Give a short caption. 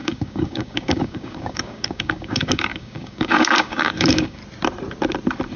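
Irregular small clicks, taps and rattles of an HO-scale Athearn model locomotive's motor and metal chassis parts being handled and fitted together, including the touches of a small screwdriver. A few louder clatters stand out.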